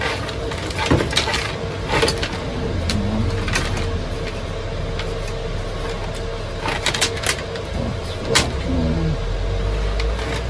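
Thin cable and plastic weather-station parts being handled on a wooden workbench: scattered clicks and knocks, one sharp knock about three-quarters of the way through. A steady hum of computer servers runs underneath.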